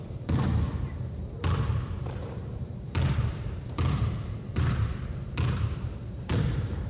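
A basketball being dribbled on a hardwood gym floor: eight bounces, roughly one a second, each echoing through the large hall.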